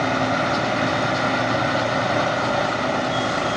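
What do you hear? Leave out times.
Semi-truck diesel engines running as tractor-trailers pull slowly through the lot.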